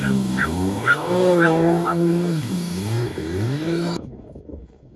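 Jet ski engine revving, its pitch rising and falling several times, cutting off sharply about four seconds in; faint scattered ticks follow.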